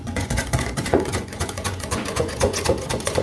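Metal wire whisk beating a runny egg-and-cream batter in a glass bowl, the wires clicking rapidly and evenly against the glass.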